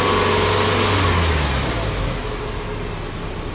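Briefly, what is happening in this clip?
Subaru Legacy Outback 2.5i's 2.5-litre flat-four boxer engine, heard at the exhaust, free-revved with no load.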